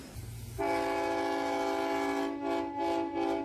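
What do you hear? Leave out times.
Queensland tilt train sounding its country horn over and over.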